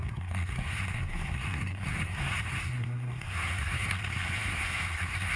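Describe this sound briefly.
Nissan GT-R's twin-turbo V6 driven hard on a track lap, heard from inside the cabin over heavy wind and tyre noise. The engine note climbs and falls repeatedly as the car accelerates out of corners and brakes into them, with several brief drops in between.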